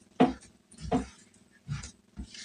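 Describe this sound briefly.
A wooden spatula scrapes and knocks against a non-stick kadhai, stirring a thick, crumbly mix of ground sesame seeds, jaggery and mawa.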